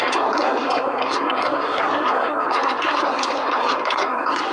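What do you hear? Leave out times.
A dog panting close to the microphone, with wet mouth clicks.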